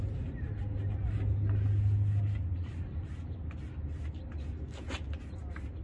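Squeegee scraping in short strokes as vinyl decal lettering is pressed onto the aluminum bed rail of a tow truck, with a sharper click about five seconds in. Under it, a low steady vehicle engine hum that drops off about two and a half seconds in.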